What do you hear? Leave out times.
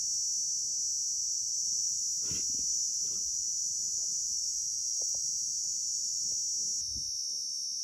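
Steady, high-pitched chorus of insects over a low rumble.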